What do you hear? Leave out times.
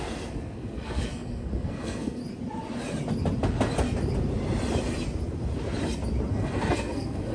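BNSF double-stack intermodal freight train rolling past close by at speed.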